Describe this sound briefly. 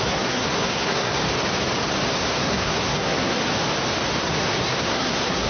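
Mountain creek rushing and cascading over boulders in close-up whitewater.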